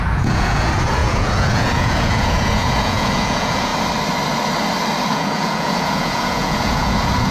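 Hand-held gas torch: a click about half a second in, then the flame hissing steadily as it heats a seized suspension bolt, with a faint whistle that rises and then holds. The hiss grows louder near the end.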